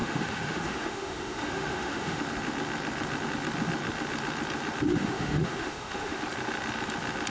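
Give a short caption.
Steady motor hum heard underwater, with a few short knocks.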